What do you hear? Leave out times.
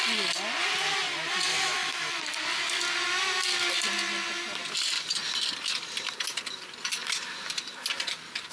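Via ferrata climbing gear clinking.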